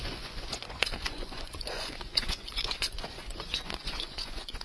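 Close-miked chewing of saucy red-braised beef bone marrow: wet mouth sounds with many short irregular clicks and smacks.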